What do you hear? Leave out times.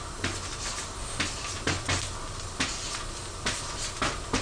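Marker pen writing on a paper flipchart pad: faint, irregular short strokes and taps as the letters are drawn.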